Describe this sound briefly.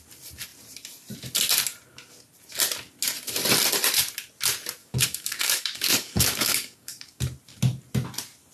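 Parchment paper crinkling and rustling in irregular bursts as hands press and pat crumbly dough flat on it.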